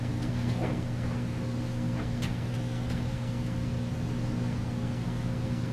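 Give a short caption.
Steady low electrical hum with a few faint, soft ticks.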